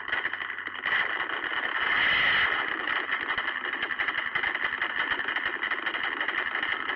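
Simulated engine sound from the scale RC truck, idling with a rough, continuous rumble. It is louder for a stretch from about a second in, and drops a little near the end.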